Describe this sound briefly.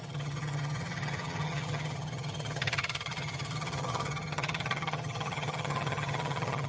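Electric scroll saw running with a steady hum, its reciprocating blade cutting through a small block of wood as it is fed by hand.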